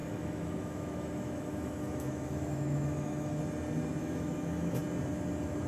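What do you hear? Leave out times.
SNCF Z 20831, a Z2N double-deck electric multiple unit, running with a steady electrical hum over a low rail rumble.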